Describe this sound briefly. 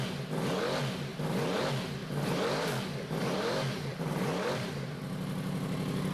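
Yamaha YZF-R1's freshly rebuilt crossplane inline-four race engine, heard through a Hindle exhaust, fires up and idles.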